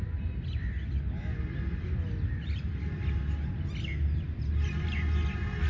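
Birds chirping and calling in short repeated notes over a low steady rumble. About four and a half seconds in, a steady drone joins them.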